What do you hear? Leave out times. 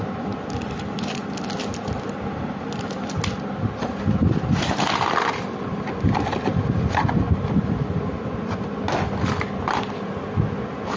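Small cardboard firecracker boxes and plastic wrapping being handled and opened.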